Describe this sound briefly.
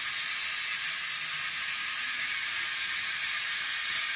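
WS-P1530 CNC plasma cutting machine with a 200 A plasma power supply cutting metal plate: the torch's plasma arc and air jet make a steady, loud hiss. A faint low hum comes and goes underneath.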